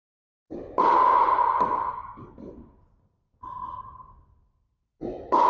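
Pickleball paddles striking the plastic ball: a hard pock about half a second in, a fainter one near the middle, and two more close together near the end, each ringing on in the gym's echo.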